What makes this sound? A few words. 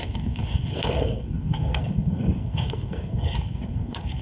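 ambience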